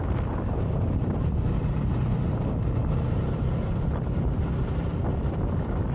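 Motobi Evo 200 motorcycle riding at a steady speed: a constant low engine drone mixed with wind rushing over the microphone.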